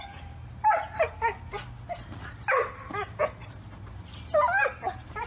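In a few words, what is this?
dog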